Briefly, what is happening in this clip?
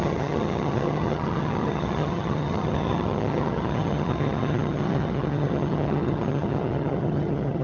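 Kawasaki R211A subway train pulling out of the station and accelerating.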